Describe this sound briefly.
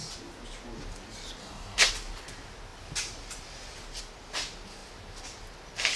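Workshop clatter from hands-on work in a car's engine bay: about six sharp knocks and clicks at irregular intervals.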